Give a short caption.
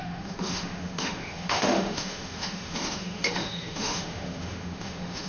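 Flat metal spatula stirring and scraping thick prawn curry around a metal kadai. A few isolated clicks come first.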